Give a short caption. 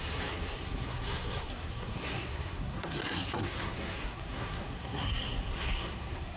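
Wind rumbling on the microphone and water around a small plastic fishing boat, with a few sharp knocks and clicks of gear against the hull.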